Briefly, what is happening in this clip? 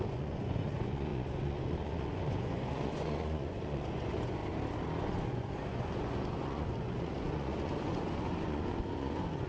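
Motorcycle engine running as the bike pulls away from a stop and rides on through traffic.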